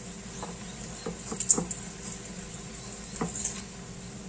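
Garlic cloves being peeled by hand at a plastic cutting board: a few light, scattered clicks and crackles of skins and knife, over a faint steady hum.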